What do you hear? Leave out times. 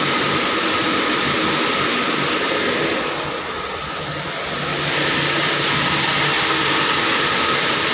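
Knitting machines running in a workshop.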